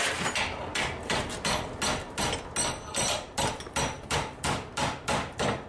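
Hand hammer striking a red-hot steel bar clamped in a blacksmith's vise, a steady run of blows about three a second, bending the bar over to a right angle.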